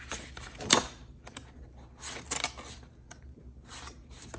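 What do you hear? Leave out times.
Pages of a paper manual being turned and handled: soft rustles and page flips.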